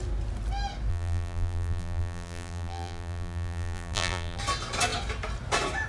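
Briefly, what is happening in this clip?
Chickens calling.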